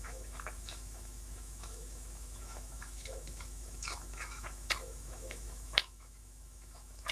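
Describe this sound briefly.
A person eating close to the microphone.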